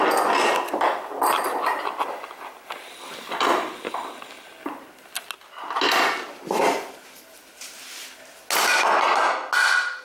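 Metal clanks and knocks as a black 3D-printed plastic part is clamped in a small steel drill-press vise, then near the end a hammer hits it hard, testing whether the printed arm breaks off.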